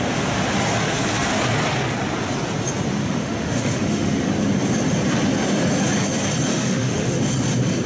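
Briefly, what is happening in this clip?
A JR Freight EF210 electric locomotive hauling a long freight train of tank wagons passes through a station at speed.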